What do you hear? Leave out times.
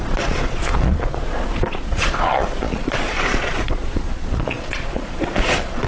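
Close-miked wet mouth sounds of eating soft whipped-cream cake: irregular smacking and chewing clicks, with a metal spoon scraping cream across the plate.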